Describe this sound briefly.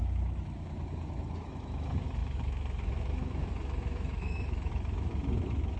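New Holland 3600-2 tractor's three-cylinder diesel engine running with its tipping trolley raised to dump soil.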